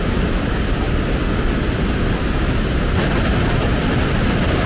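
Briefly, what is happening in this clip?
Urubamba River rushing over rapids: a loud, steady wash of white water, its tone shifting slightly at a few points.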